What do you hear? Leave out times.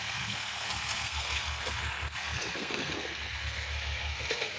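Diesel engine of a Sonalika DI-50 RX tractor running under load as it pulls a rotary tiller, a low, steady throb under a broad hiss.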